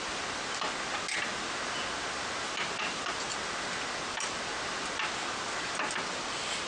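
Wooden spinning wheel clicking as its flyer and bobbin are handled by hand: about ten short, sharp clicks at uneven spacing.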